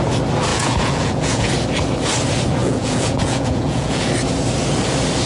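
Foam roller being handled and set down on carpet, with clothing rustling and a scatter of soft knocks and clicks, the sharpest about a second in, over a steady low hum.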